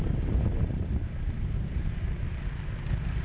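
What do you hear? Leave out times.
Small garden tractor engines running steadily as several tractors tow loaded sleds over tilled ground, a constant low rumble with no sudden changes.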